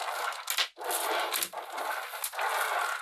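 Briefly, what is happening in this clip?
Small magnetic balls being handled: strings and sheets of balls rattle and scrape against each other and the tabletop.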